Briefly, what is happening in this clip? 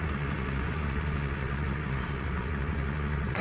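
Diesel engine of an International 4700-series tow truck running steadily while the hydraulic wheel lift raises a truck.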